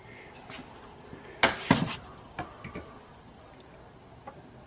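A few sharp knocks and clicks over a quiet background, the loudest a quick cluster of knocks about one and a half seconds in, followed by a few lighter clicks.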